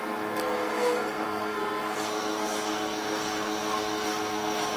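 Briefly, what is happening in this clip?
A steady machine drone, a motor hum holding many fixed pitches.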